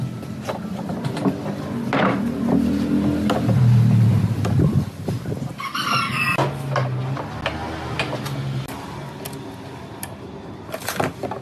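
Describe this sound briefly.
Hand work on a workbench: pine boards and steel pipe clamps being handled, giving scattered sharp knocks and clicks with rubbing and scraping in between.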